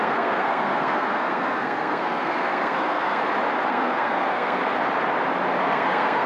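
Steady roar of expressway traffic, with the tyre and engine noise of passing cars, vans and trucks blending into one even hiss that swells slightly and fades.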